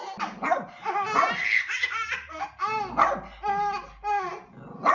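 A baby laughing hard, in a long run of short repeated bursts of laughter.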